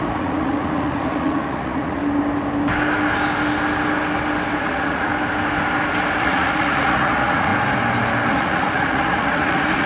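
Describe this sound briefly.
McDonnell Douglas MD-11's turbofan engines during the landing rollout: a loud, steady jet rush with a constant hum.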